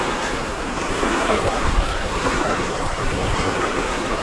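Small surf breaking and washing up a sandy beach, a steady wash that swells briefly about two seconds in.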